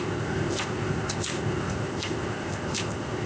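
A stainless-steel mesh strainer of freshly rinsed boiled noodles being shaken to drain over a kitchen sink, giving about six sharp, irregular metallic clicks and taps over a low steady hum.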